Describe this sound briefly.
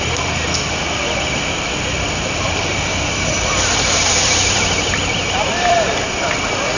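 Busy city street ambience: a steady wash of crowd voices over a low traffic rumble.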